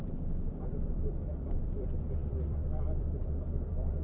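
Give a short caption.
Steady low drone of a car's engine and road noise heard inside the cabin while driving at about 30 mph, with faint, indistinct talk underneath.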